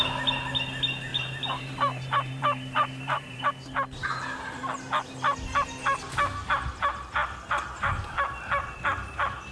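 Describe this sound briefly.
Turkey yelping.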